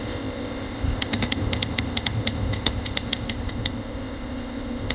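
Smartphone keyboard key-tap clicks as a text message is typed: a quick, uneven run of faint ticks lasting a couple of seconds, then a single tick near the end.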